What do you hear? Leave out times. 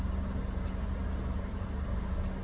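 Steady low hum of a car idling, heard from inside the cabin, with a thin, steady insect trill from outside.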